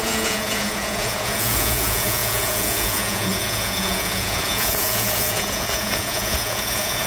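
A vehicle's engine running steadily while it tows an open, metal-railed passenger wagon along a dirt road, with the wagon rattling and bouncing.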